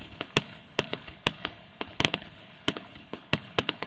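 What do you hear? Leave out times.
Aerial firework shells bursting in a rapid-fire starmine barrage.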